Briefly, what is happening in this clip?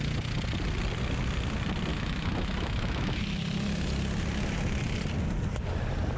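Racing kart's engine running hard on track, the note rising and falling as the throttle comes on and off through the corners, with wind buffeting the on-board microphone.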